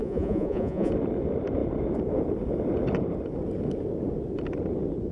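Wind rushing over the microphone of a bike-mounted camera, together with the rumble of mountain bike tyres rolling over a dry dirt trail. Scattered small clicks and ticks come through now and then.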